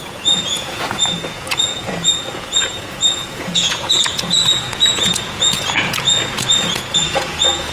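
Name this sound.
chirping animal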